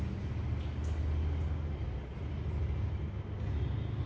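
A steady low rumble of background noise, with no clear events in it.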